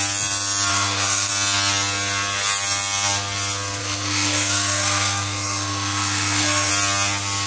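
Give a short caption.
Corded electric hair clippers buzzing steadily, the loudness and hiss swelling and dipping as the blades are pushed through short hair.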